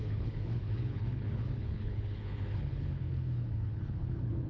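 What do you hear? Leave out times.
Four-wheel ATV buggy's engine running while riding, its pitch rising and falling repeatedly with the throttle, with wind noise on the microphone.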